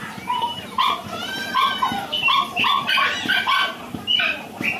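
An animal's quick run of short, high-pitched cries, about ten of them, some sliding in pitch.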